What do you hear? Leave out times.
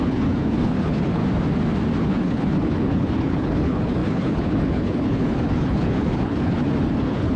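Yamaha motorcycle engine idling at a standstill.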